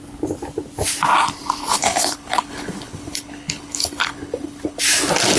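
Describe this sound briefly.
Handling noise of gloved hands working with cord and gear: scattered small clicks.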